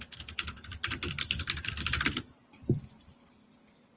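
Computer keyboard typing: a quick run of keystrokes for about two and a half seconds, then a single further click about half a second later.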